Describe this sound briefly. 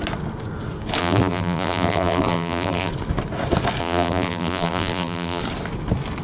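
Cardboard trading-card boxes being handled and pulled off a stacked display by a gloved hand.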